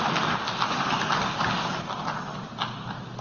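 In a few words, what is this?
applause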